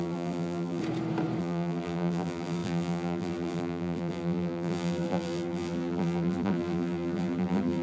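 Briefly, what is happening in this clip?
Running noise heard inside a 185-series electric train at speed: a steady hum whose pitch slowly rises, with scattered light clicks.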